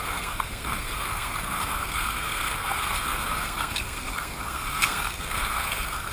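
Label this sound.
water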